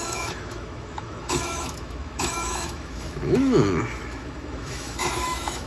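Toy RC helicopter's small electric rotor motors whining in short surges of about half a second as the throttle is worked, the rotors spinning up and easing off several times. About three and a half seconds in there is a short sound that rises and falls in pitch.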